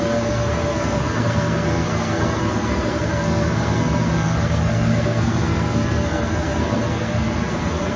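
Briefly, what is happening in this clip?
Steady drone of the fans and blowers of a continuous furnace plant: an even machine noise with a low hum and a few held tones, unchanging throughout.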